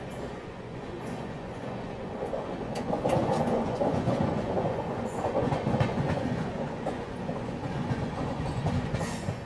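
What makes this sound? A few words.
train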